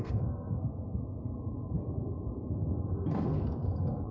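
A truck-mounted crane's diesel engine running steadily, with a brief knock near the start and a louder knock about three seconds in.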